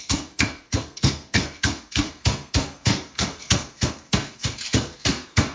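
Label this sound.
rolling pin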